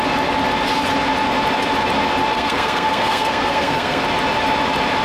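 Steady whir of rack servers' cooling fans, with a constant high-pitched hum over the rushing air. A few faint clicks come from the metal rack rails being handled.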